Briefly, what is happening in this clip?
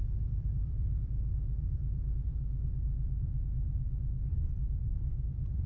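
Volvo FH 460 truck's 13-litre six-cylinder diesel engine running on the move, a steady low rumble.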